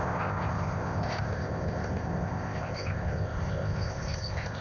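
Insects trilling steadily at a high pitch in summer prairie grass, over a low steady rumble.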